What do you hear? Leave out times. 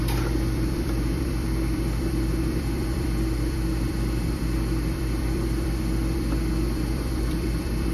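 Electric pottery wheel running with a steady hum while wet clay is thrown on it.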